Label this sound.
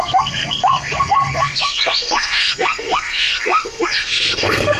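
wild animal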